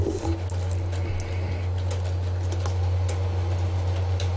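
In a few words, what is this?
keyboard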